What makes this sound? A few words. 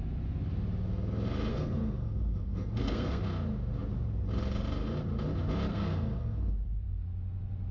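truck engine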